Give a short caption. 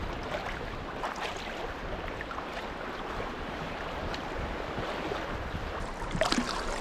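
Kayak being paddled across choppy lake water: steady lapping and splashing of small waves against the hull and paddle, with wind.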